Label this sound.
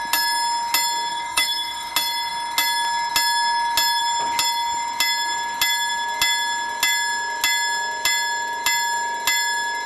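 level crossing bell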